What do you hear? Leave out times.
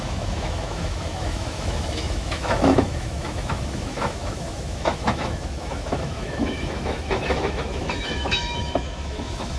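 Robert Stephenson & Hawthorns 0-4-0 saddle tank steam locomotive moving slowly with a brake van.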